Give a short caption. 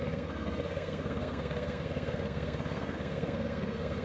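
A small boat's engine running steadily under way.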